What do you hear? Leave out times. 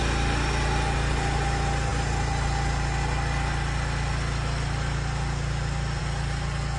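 Sraja walk-behind power weeder's engine running steadily under load as it pulls a ridger through the soil, cutting a furrow.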